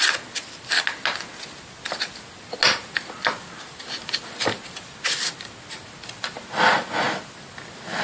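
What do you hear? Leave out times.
Irregular clicks and taps of small hard objects being handled on a table top.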